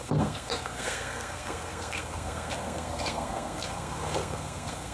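Noodles being slurped and hot broth sipped from a bowl, faint and wet, with a sharp knock about a third of a second in and a softer one just after.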